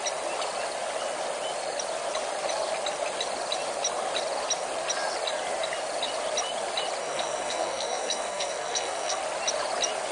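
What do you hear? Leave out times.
Steady rush of flowing river water, with fast, rhythmic high-pitched insect chirping above it and scattered short bird chirps.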